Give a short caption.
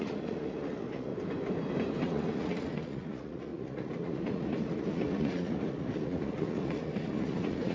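Passenger coaches of a train rolling past close by: a steady rail rumble with repeated clicking of the wheels over the rail joints.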